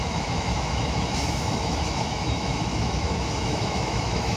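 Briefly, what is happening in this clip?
Class 66 diesel-electric freight locomotive passing close by.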